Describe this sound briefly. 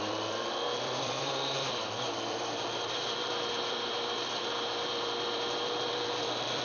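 Kawasaki ZX-10R inline-four sport bike engine under way, with wind noise.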